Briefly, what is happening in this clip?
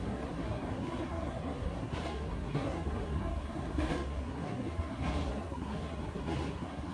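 Hankyu 8000 series electric train running, heard from inside the car just behind the cab.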